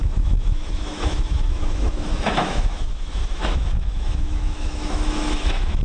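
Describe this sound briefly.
Heavy wind buffeting the microphone over the steady hum of construction machinery engines.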